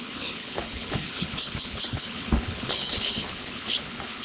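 A cat's claws scratching at a hard surface edge. There is a quick run of short scratches, then a longer scrape about three seconds in, then a couple more scratches, with a few soft knocks.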